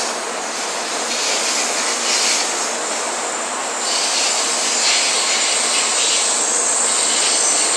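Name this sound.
train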